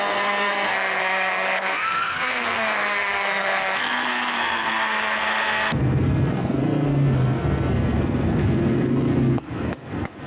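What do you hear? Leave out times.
A loud machine runs with a wavering, pitch-shifting whine.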